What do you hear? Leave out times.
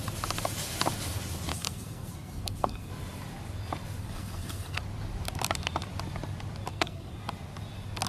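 A pressure washer runs with a steady low hum while spray spatters on clay barrel roof tiles.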